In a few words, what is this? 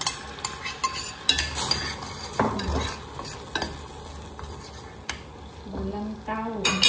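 spoon stirring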